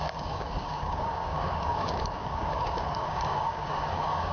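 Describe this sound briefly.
Steady wind rush over the microphone of a bicycle-mounted camera moving at racing speed, with road and tyre noise underneath. A few brief clicks cut through it.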